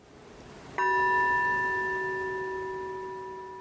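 A single bell strike about half a second in, ringing on with several clear overtones and slowly fading away.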